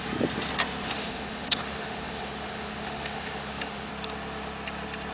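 A car's dashboard CD player taking in a disc: two sharp clicks about one and two seconds in, then a few fainter ticks, over a steady low hum.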